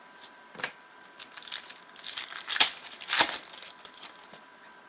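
Foil wrapper of a 2014 Panini Prizm World Cup trading-card pack crinkling and tearing as it is opened: a run of sharp crackles, loudest between about two and three and a half seconds in.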